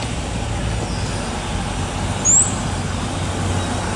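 Steady low rumble of outdoor background noise, with one short, high, rising chirp about halfway through.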